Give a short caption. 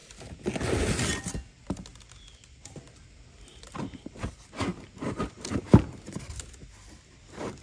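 Hands rummaging in a cardboard box: cardboard rustling and scraping, and the hand-forged steel hoes inside knocking against each other and the box.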